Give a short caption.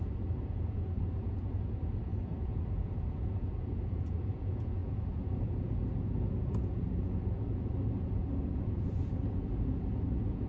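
Sunrise Izumo sleeper train running at night, heard from inside the carriage as a steady low rumble.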